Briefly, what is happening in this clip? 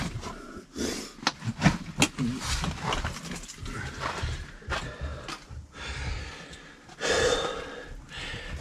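A person breathing hard while clambering down under a boulder in a lava tube. Irregular scrapes and knocks of hands, clothing and gear against rough rock sound throughout.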